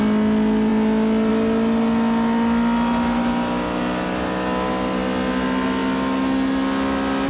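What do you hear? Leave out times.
A car engine at high revs.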